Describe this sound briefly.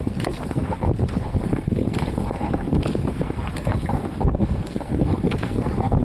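Strong wind buffeting the microphone while a sea kayak is paddled.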